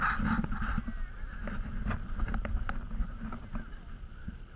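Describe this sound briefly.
Distant shouting voices from a crowd.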